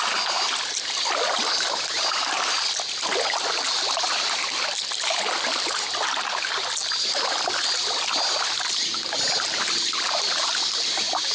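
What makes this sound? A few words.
paddle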